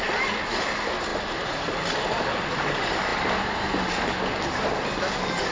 a man checking litterbin at Lasnamae shopping centre, Tallinn
litter bin, woman, kid
Tallinn, Estonia